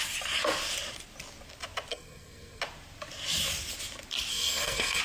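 Pages of a large photobook being turned by hand: paper rubbing and sliding, with a few short sharp flaps as pages are lifted and laid down.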